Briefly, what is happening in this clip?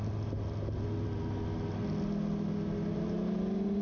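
Motorcycle engine running on the move, its pitch climbing as the bike accelerates and dropping at each gear change, several times over, with wind rushing past.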